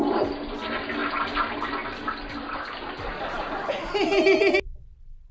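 Japanese combination toilet flushing, with water running from the tap on top of the tank into the small hand-wash basin that refills the cistern. About four seconds in the sound cuts to a brief burst of laughter, then near silence.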